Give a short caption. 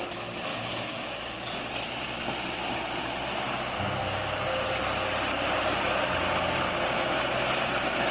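Small light truck driving toward the listener on a dirt road, its engine and the crunch of its tyres getting steadily louder as it approaches.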